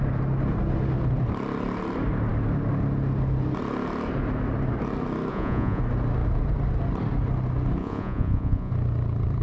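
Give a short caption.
KTM 690 SMC R's single-cylinder engine running through a LeoVince SBK aftermarket exhaust while riding, its note rising and falling with the throttle, with several brief surges in revs.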